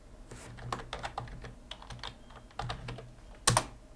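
Computer keyboard being typed on: a short run of separate, irregular keystrokes, with one louder key press near the end.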